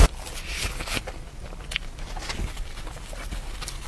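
Close-miked eating sounds, loud crackly chewing, that cut off abruptly a fraction of a second in. Faint scattered clicks and rustles follow.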